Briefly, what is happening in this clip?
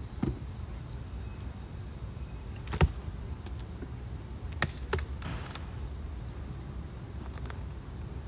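Steady high-pitched chorus of crickets with a regular pulsing chirp. A few sharp knocks of wooden and plastic hive covers being lifted off and set down.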